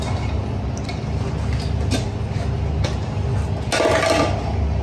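Plastic toy kitchen pieces being handled, with a few faint clicks, then a brief clatter of hard plastic knocking together a little after three and a half seconds in.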